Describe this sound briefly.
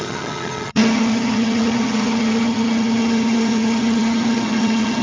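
Electric kitchen mixers running steadily: a hand mixer beating egg yolks with sugar and a Bosch stand mixer whipping egg whites.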